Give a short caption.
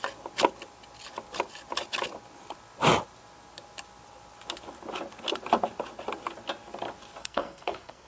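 Metal pick scraping and ticking against the throttle lever and control plate of a zero-turn mower, picking out packed dirt and grit that bind the throttle lever. Many small clicks and scrapes.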